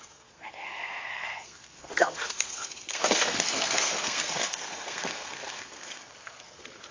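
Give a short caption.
An Australian shepherd plunging into lake water.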